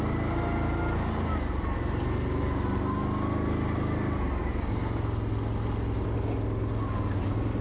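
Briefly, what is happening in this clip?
ATV engine running steadily under way, its pitch rising and falling gently as the revs change.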